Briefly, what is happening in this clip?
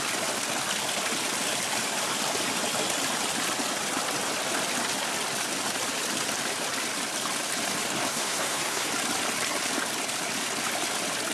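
Small garden waterfall splashing steadily down rocks into a pond.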